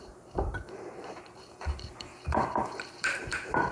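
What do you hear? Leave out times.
Wooden rolling pin knocking and rolling on a marble pastry board as a small round of dough is rolled out.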